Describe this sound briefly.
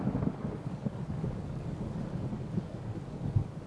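Thunderstorm: steady rain with thunder.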